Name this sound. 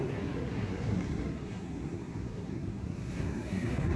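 ocean waves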